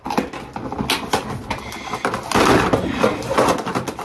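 Plastic toy pieces and cardboard packaging being handled: scattered clicks and rustling, with a louder clatter about two and a half seconds in.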